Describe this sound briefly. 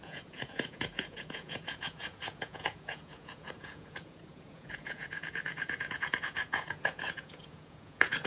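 A metal-tipped tool scraping pressed eyeshadow powder out of a palette pan in rapid scratchy strokes, in several bursts.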